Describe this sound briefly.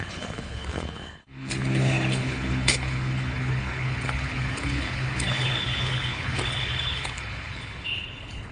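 Outdoor ambience with scattered short bird calls.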